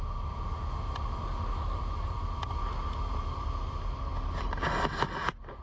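Steady outdoor rumble of wind on the microphone over a constant machinery hum with a thin high whine, heard from a ship's deck in a canal lock. The sound turns harsher for a moment about five seconds in, then cuts off abruptly.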